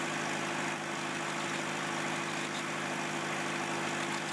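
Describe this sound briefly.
Early-1900s belt-driven shingle mill running steadily: a loud, even machine hum and rush from the spinning saw and its drive.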